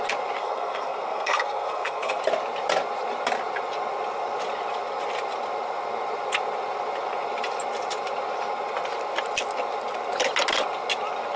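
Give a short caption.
Hand tools working on the cylinder head of a 2012 Chevrolet Malibu's Ecotec four-cylinder engine during head removal, heard as a time lapse: many quick metallic clicks and clanks over a steady hum.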